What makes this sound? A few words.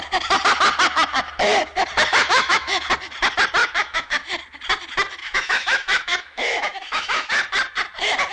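laughter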